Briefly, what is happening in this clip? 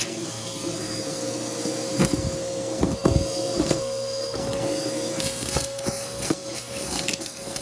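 Aeroswift vacuum cleaner running with a steady motor whine while it sucks up dry crunchy debris, which crackles and pops sharply through the machine.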